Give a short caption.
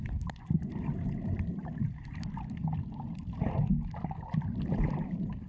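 Muffled underwater noise picked up by a camera held beneath the surface: a low, churning water rumble with gurgling bubbles and scattered small clicks and knocks.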